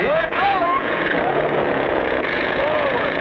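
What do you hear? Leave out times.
Several voices whooping and yelling in short rising-and-falling war whoops, over the steady running of an old truck's engine.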